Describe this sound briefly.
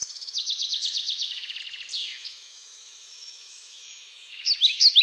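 Birdsong: series of high, quick chirping notes.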